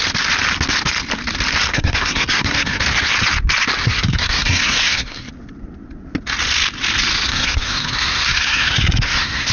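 Rustling, scrubbing noise of oil being rubbed into a wooden cutting board by hand, with a few low knocks. It breaks off for about a second around the middle, then resumes.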